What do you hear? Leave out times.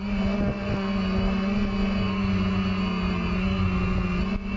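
DJI F450 quadcopter's four brushless motors and propellers buzzing steadily in flight, heard close up from the onboard camera.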